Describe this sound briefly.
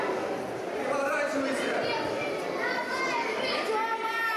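Indistinct high-pitched children's voices calling out.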